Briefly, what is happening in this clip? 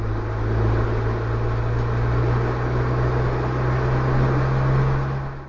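BMW Z4 (E85) roadster's engine running at a steady speed, heard from the open cockpit together with wind and road noise.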